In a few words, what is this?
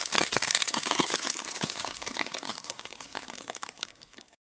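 coat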